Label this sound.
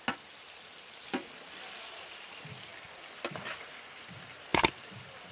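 knock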